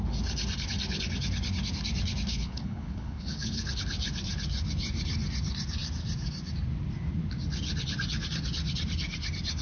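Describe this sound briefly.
Hand drill friction fire: palms rubbing a dried mullein-stalk spindle back and forth as its tip grinds into a cedar hearth board, a faint dry rasping.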